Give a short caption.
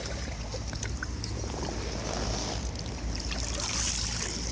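Water from a radio-controlled boat's wake lapping and splashing against the pond's brick edge, over a steady low wind rumble on the microphone.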